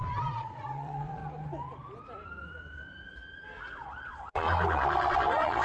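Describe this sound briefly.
Garda vehicle siren: a slow wail that falls and rises again.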